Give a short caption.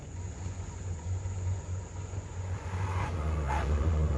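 Concrete mixer truck's diesel engine running steadily, with a few short knocks and scrapes.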